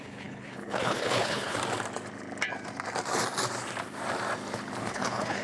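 Dry concrete mix pouring from a bag into a YardMax electric cement mixer's drum, a gritty rushing rattle that starts about half a second in, over a steady motor hum.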